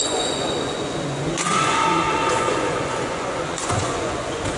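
Badminton rally: rackets striking the shuttlecock in three sharp hits about two seconds apart, with short high squeaks after the hits and a low murmur of voices in a large hall.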